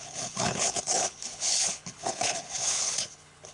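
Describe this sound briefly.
Scissors sawing and scraping through packing tape on a cardboard shipping box, with cardboard rubbing, in irregular scraping strokes and a few sharper ones.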